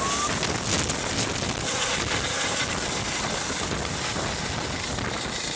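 Air ambulance helicopter's rotor and turbine noise as it climbs away overhead, easing off a little near the end, with wind buffeting the microphone.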